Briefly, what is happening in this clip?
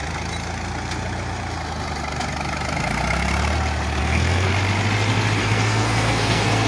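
Shibaura SD3000 tractor's swapped-in combine-harvester diesel engine running hard as it tills a flooded rice paddy on cage wheels, with water churning.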